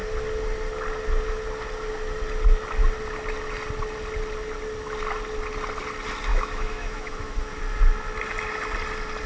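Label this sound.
motor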